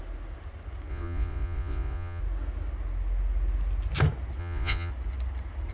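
Handling a metal clutch basket on a wooden worktop: a sharp knock about three and a half seconds in and a lighter click just after it, over a faint low hum.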